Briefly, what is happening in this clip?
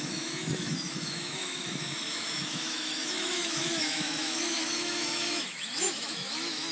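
Small quadcopter drone's propellers buzzing at a hover, the pitch wavering as the throttle changes.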